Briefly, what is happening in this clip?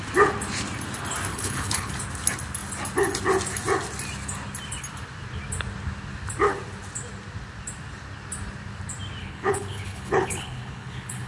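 Two dogs at play, giving short play barks and yips, singly and in quick bursts of two or three, about a dozen scattered through.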